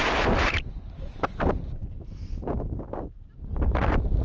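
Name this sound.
wind noise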